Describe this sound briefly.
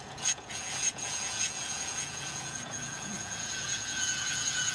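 Metal lathe boring out the inside of a motorcycle wheel hub's brake drum, the cutting tool giving a steady high-pitched squeal over the running machine.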